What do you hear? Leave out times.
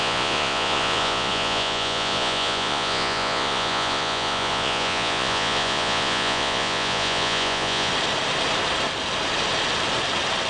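Helicopter cabin noise in flight: a steady, loud rush of rotor and turbine engine, with a few steady whining tones that hold their pitch.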